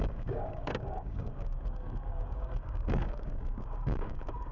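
Highway car crash heard from inside the dashcam car: over the steady road rumble, several loud bangs of impact as the car hits the vehicles ahead and its hood crumples.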